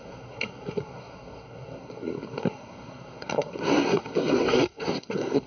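Handling noise from a hand-held camera: a few scattered sharp clicks, then a stretch of rustling and scraping against the microphone from a little before three and a half seconds in, with a hard click about four and a half seconds in.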